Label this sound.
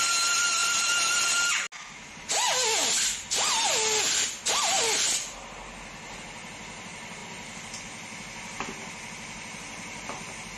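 air drill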